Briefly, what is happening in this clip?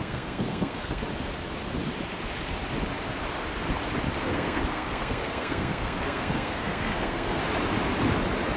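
Waves breaking in rough inlet water, with wind buffeting the microphone.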